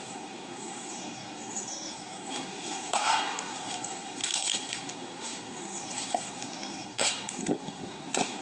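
Wood campfire crackling, with a few sharp pops: the loudest about two and a half seconds in, a quick cluster of crackles a little later, and two more pops near the end.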